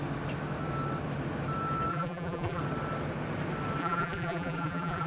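A heavy vehicle's reversing alarm beeping about once a second over the steady running of truck and heavy-equipment engines at a landfill working face.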